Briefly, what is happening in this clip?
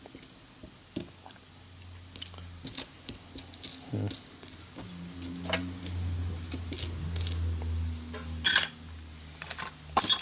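Loose steel bolts and washers clinking as they are handled and sorted on a workbench: scattered sharp metallic clinks.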